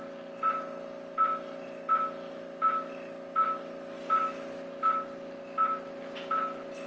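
Operating-room patient monitor beeping with each heartbeat: short beeps of one steady pitch, about 1.4 a second, over a steady hum of equipment.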